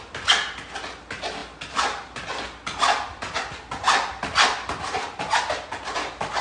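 A man breathing hard in quick rhythmic puffs, about two a second, while doing mountain climbers on an exercise mat.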